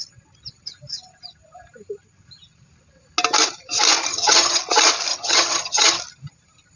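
Fried potato chips tossed in an aluminium pot to coat them with chilli powder: a few faint crisp clicks at first, then, about halfway through, some six rattling swishes of the chips against the metal, about two a second.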